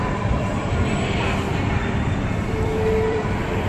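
Shopping-mall background ambience: a steady hum with faint, indistinct crowd voices, and a short held tone about three seconds in.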